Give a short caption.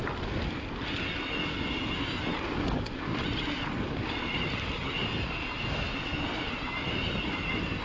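Wind rushing over the microphone with tyre noise and knocks from a mountain e-bike riding a dirt trail.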